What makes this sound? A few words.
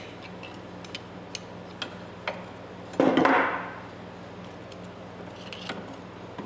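hammer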